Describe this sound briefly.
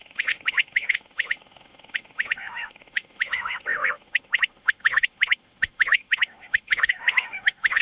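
Quail calling again and again.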